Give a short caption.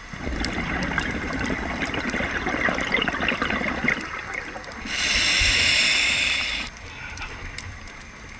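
Scuba diver breathing through a regulator underwater.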